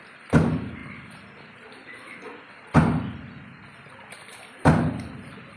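Demoiselle crane bathing in a metal basin of water: three loud splashes and thuds as it beats its wings down into the water, about two seconds apart, each dying away quickly.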